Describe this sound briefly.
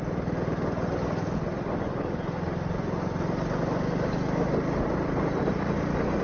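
Motorcycle engine running as the bike rides along at a steady pace, heavily mixed with wind buffeting the handlebar-mounted microphone.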